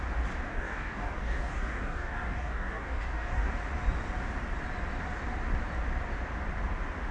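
Wind buffeting the microphone: a steady deep rumble with a hiss above it.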